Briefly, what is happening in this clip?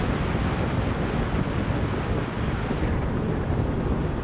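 Steady wind rush buffeting a camera mounted on a motorcycle at road speed, with the bike's engine and tyre noise running underneath.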